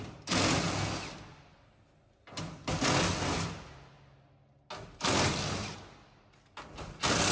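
Cordless impact driver hammering as it backs out the bolts on a truck grille's bug screen. Four bursts come about two seconds apart, each a short blip followed by about a second of hammering that tapers off.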